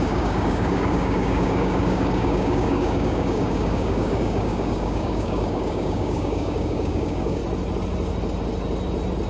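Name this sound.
diesel locomotive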